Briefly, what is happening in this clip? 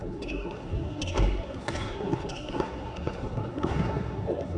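Sports-hall ambience: scattered short squeaks and sharp knocks on the court floor over low, indistinct voices.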